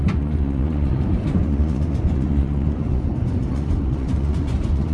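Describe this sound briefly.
Airbus A319 cabin noise from a window seat: a steady engine and airflow hum on final approach.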